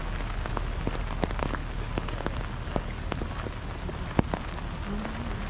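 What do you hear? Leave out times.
Heavy rain falling.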